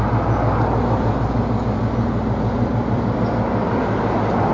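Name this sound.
diesel locomotive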